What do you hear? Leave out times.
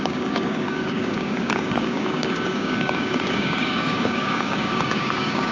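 Steady rain hiss with scattered sharp raindrop taps. Under it.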